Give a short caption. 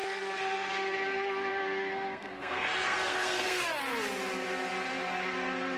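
Racing motorcycles passing flat out one after another, a dozen or so in quick succession. Each engine note drops sharply in pitch as the bike goes by, with a brief loud peak at each pass, and the next bike is already audible as the last one fades.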